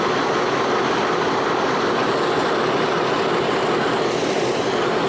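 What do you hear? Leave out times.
Diesel locomotive running with a steady engine drone as the train moves.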